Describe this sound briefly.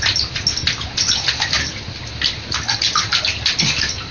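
Small splashes and drips of water as a Bengal cat paws and scoops at shallow water in a bathroom sink: a quick, irregular patter of splashes.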